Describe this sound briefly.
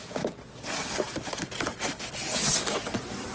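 Cardboard doll box and its packaging being handled and opened: scattered rustles, scrapes and light knocks.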